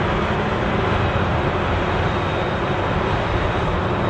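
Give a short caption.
Heavy diesel engines of a Claas Jaguar forage harvester and the wheel loader towing it, running steadily under load while they pull the harvester out of deep mud. A faint high whine rises and falls over the engine noise.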